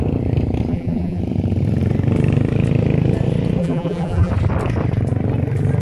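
Small motorcycle engine running steadily while riding along a gravel dirt road, with scattered rattles and clicks over it.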